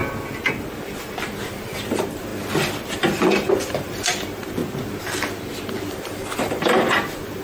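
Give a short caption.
Metal parts inside a Xerox wide-format printer being handled and fitted by hand: a sheet-metal bracket over the fuser roller set in place with irregular clicks, knocks and light clanks, some ringing briefly.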